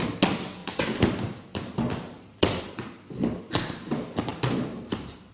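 A quick, irregular series of about a dozen sharp taps and thumps, stopping about five seconds in.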